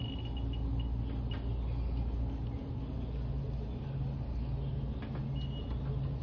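Steady low hum and rumble of a running air-conditioning unit, pulsing slightly. A brief high beep sounds about five and a half seconds in.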